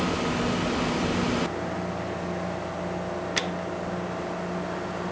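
Steady hum of shipboard machinery. About one and a half seconds in it changes abruptly to a quieter, different hum, and a single sharp click comes about three and a half seconds in.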